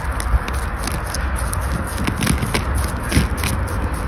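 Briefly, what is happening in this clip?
A wooden stick scraping and picking into the potting soil of a black walnut root ball, crumbling it loose with soft irregular scratches and small ticks over a low steady rumble.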